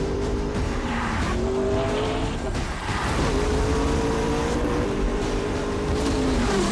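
McLaren MP4-12C's twin-turbo V8 breathing through a Fi Exhaust valved catback with catless downpipe, pulling hard under acceleration. The pitch climbs and then drops back with each gear change, about three times.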